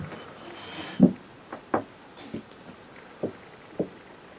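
A handful of light, separate taps and knocks from small items being handled and set down, about five in all, with faint rustling in the first second.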